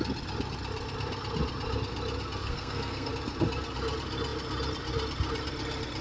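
Combine harvester's diesel engine idling steadily, with a few short knocks.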